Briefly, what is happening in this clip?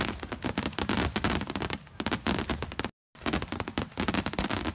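Fireworks display: a dense, continuous barrage of bangs and crackles.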